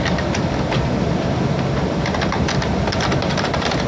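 Typing on a computer keyboard: a few scattered keystrokes, then a quick run of keystrokes about two seconds in.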